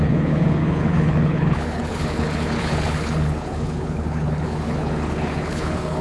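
A sailboat's inboard engine running steadily under way, a low even hum under the wash of water and wind. The sound changes abruptly about one and a half seconds in, dropping a little in level as the hiss of water and wind grows.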